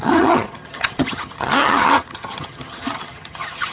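Zipper on a shoe carrying case being pulled open in two strokes, a short one just after the start and a longer one about two seconds in, with a small click between them.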